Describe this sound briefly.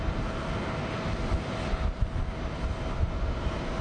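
Boeing 777-300ER's GE90-115B turbofan engines at takeoff power on the takeoff roll.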